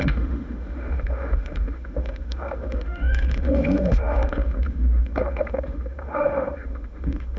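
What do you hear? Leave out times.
Water rushing and splashing along the hulls of a Paper Tiger catamaran sailing fast, with irregular slaps of waves and spray, over a steady low wind rumble.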